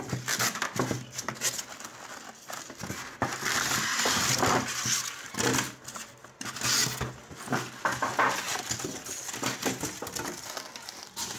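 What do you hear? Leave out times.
Styrofoam packing blocks being pulled and shifted in a cardboard shipping box.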